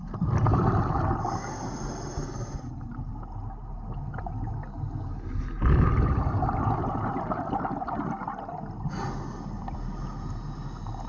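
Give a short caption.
Scuba diver breathing through a regulator underwater: a hiss on each inhale.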